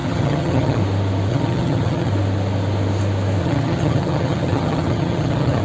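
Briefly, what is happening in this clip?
A steady low hum over a constant background hiss.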